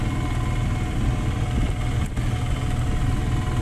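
Engine of a moving road vehicle running steadily, heard from inside the vehicle, with a steady hiss of wind and road noise over it.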